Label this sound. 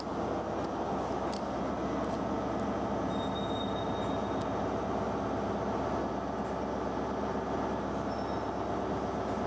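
train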